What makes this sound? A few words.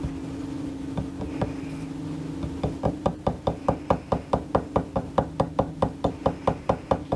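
wooden tapping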